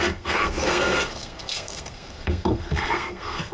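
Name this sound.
hand plane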